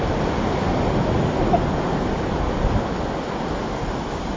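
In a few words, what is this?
ocean surf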